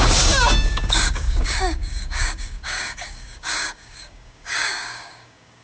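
A sudden loud hit with a deep rumble, then a run of short, sharp gasping breaths that grow fainter and farther apart.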